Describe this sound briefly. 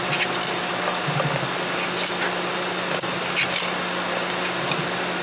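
Steel ruler and pencil handled on a sheet of paper: scattered light clicks and taps, about a dozen, as the ruler is set down and shifted and the pencil ticks against it. A faint steady hum underneath.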